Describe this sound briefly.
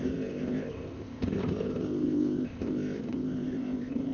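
KTM two-stroke enduro dirt bike engine, revving up and down continually as the throttle is worked. A few sharp knocks from the bike over the rough ground break through.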